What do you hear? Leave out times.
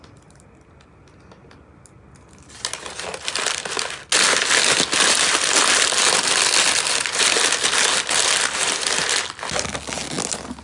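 Sheet of wrapping paper crinkling as it is handled and folded around a cardboard box.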